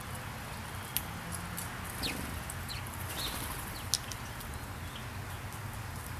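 Sharp clicks and taps of animals feeding on scattered birdseed and peanuts on pavement, the two loudest about one and four seconds in. A few short, high falling bird chirps come around the middle, over a steady low outdoor rumble.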